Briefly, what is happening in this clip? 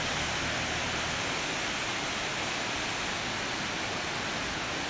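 A river in spate rushing through rocky rapids.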